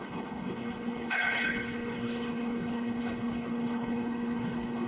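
A steady machine hum, with one sharp metallic clank about a second in that rings briefly, and two faint ticks after it.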